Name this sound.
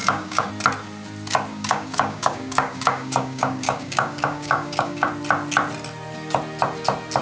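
chopping, frying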